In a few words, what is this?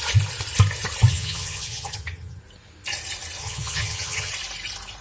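pouring water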